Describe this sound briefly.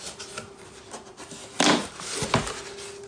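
Cardboard shipping box being opened by hand.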